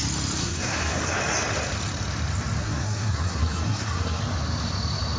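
Steady low rumble of heavy vehicle engines running, like trucks and project machinery.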